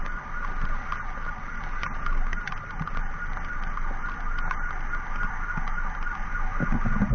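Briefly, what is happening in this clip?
Emergency siren warbling steadily over a constant low wind rumble on a motorcycle-mounted camera.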